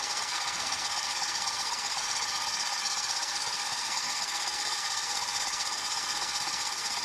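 Small motor running steadily with a fast, even rattle and a thin steady whine, from the red portable machine whose hose feeds the probe being worked into the ground.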